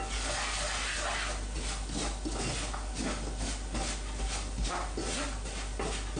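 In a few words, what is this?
stirring pan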